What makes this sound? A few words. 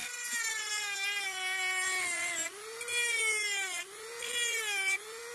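rotary tool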